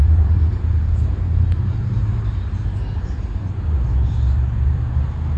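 Outdoor ambience: a steady low rumble, with a few faint high ticks over it.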